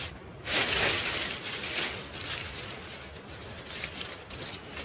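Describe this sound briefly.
Leafy green branches rustling and swishing as they are handled and pushed into the stick walls of a shelter, in a series of separate rustles.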